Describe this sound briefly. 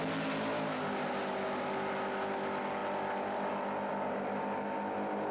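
Two super stock drag cars launching at full throttle and running side by side down the strip.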